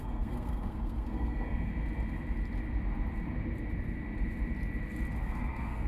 inside the High-speed rail train, Sony PCM D50 + Soundman OKM II
桃園縣 (Taoyuan County), 中華民國, 12 May 2013, 18:54